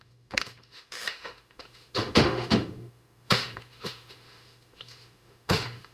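A plastic water bottle knocking and thudding on hard surfaces as it is flipped, landed and handled, several separate impacts with quiet gaps between them. The loudest come about two to three and a half seconds in, and another near the end.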